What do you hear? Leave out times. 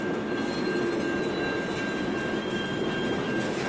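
Freight train of covered hopper cars rolling slowly through a grade crossing, wheels rumbling and clanking over the rails and getting louder as the cars come across.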